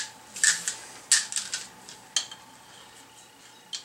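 Metal tools and parts clinking and clattering as they are picked up and handled, about five sharp separate clinks, the loudest about one and a half seconds in.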